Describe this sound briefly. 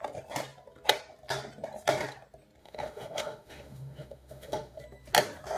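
Hollow plastic toy capsules knocked together and rolled on a tabletop by hand.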